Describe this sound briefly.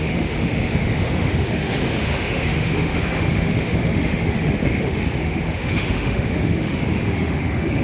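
Wind buffeting the microphone over choppy harbour water.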